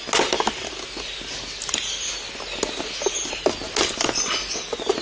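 Irregular light clicks and taps of handling, about a dozen, with two sharper clicks about a third of a second in and about four seconds in.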